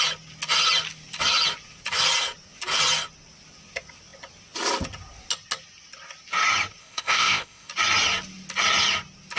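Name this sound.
chainsaw file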